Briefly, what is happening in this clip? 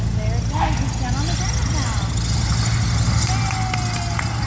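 Light propeller airplane's engine passing close by.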